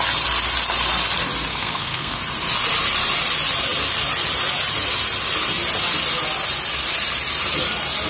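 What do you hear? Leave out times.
Marinated duck meat sizzling in hot mustard oil in a stainless steel pot while it is stirred with a spatula, with a few sharp knocks of the spatula against the pot.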